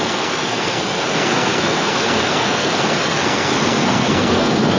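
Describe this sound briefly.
Loud, steady cabin noise of a 1960s four-seat light airplane in flight: engine and propeller drone blended with rushing air.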